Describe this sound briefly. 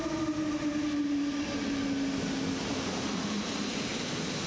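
PKP Intercity passenger train hauled by an EU160 electric locomotive pulling into the platform.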